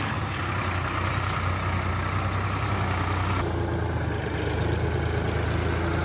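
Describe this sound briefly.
Sonalika DI 50 tractor's diesel engine running steadily while hauling a trailer loaded with river sand, growing gradually louder as it comes closer.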